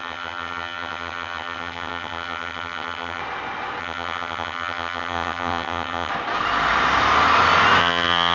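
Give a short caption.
HŽ series 7121 diesel multiple unit running its diesel engines.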